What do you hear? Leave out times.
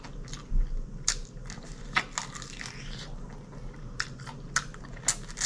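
A person biting and chewing fried chicken up close, the crisp breading crunching in many short, irregular clicks.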